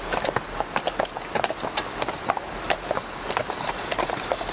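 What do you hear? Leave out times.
Belgian draft horses' hooves clip-clopping at a walk: many quick, irregular knocks, over steady wind noise on the microphone.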